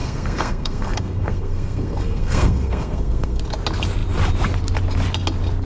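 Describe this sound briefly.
Coiled cable bike lock with a combination head being handled: scattered sharp clicks and rattles of the lock and its cable, over a steady low hum.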